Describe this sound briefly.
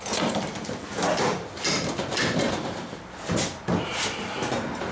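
Irregular metal clanks and knocks as a steel bracket is worked in a bench vise and handled, about a dozen sharp hits scattered over the stretch.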